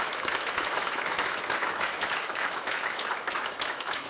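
Audience applauding, many hands clapping steadily, with a louder burst near the end.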